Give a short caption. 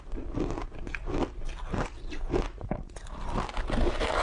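Close-miked biting and chewing of matcha-dusted ice blocks.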